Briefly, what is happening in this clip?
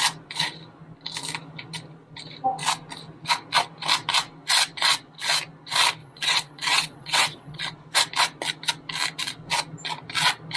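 Metal butter knife spreading butter on dry toast.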